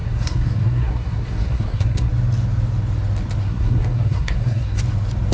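A steady low mechanical hum, with scattered light metallic clinks and taps as a pry bar works at an old shaft stuffing box flange to break it loose.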